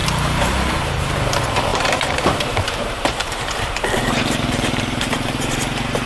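Scattered wooden knocks and clicks as a rope-strung charpai is lifted, turned upright and carried, its frame bumping; the loudest knock comes about a third of the way in. A low steady hum runs underneath near the start and again from about two-thirds in.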